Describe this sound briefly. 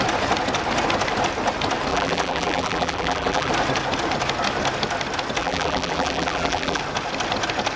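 Vintage stationary engines running, starting with a green Lister engine driving belt-driven machinery: a fast, even mechanical clatter.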